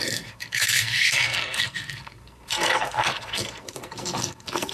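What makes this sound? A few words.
plastic balls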